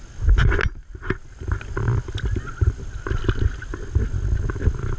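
Handling noise from releasing a small striped bass off the side of a paddle board. There are two sharp knocks a little over half a second in, then lighter scattered taps over a low rumble.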